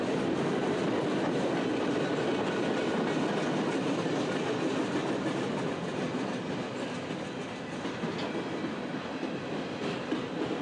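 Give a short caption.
Freight cars of a long mixed freight train rolling past close by.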